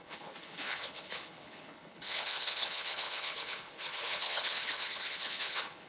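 Sanding block rubbed in quick back-and-forth strokes along the edge of a thin balsa aileron. The strokes come in two bouts of about two seconds each, with a brief pause between them, and a few lighter scrapes come first.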